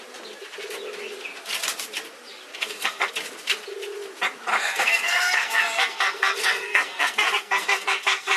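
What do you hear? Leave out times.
Several purple swamphens calling as they quarrel.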